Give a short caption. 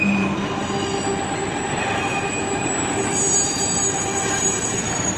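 Freight train rolling past: a steady rumble of the cars' wheels on the rails, with wheel squeal in several thin high-pitched tones that come and go.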